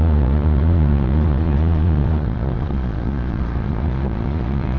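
Side-by-side UTV engine running steadily while driving, with tyre and wind noise on a wet gravel road; the engine note changes about two and a half seconds in.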